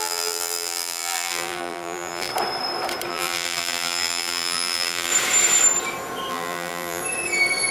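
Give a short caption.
KuMoHa 123 electric railcar pulling into the station and braking to a stop, with high, steady wheel and brake squeals over hissing rail noise, loudest as it draws up alongside the platform.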